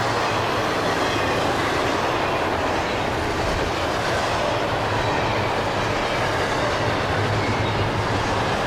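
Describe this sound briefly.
Double-stack intermodal freight train passing close by: the steady, loud rumble and clatter of its container-laden well cars rolling on the rails.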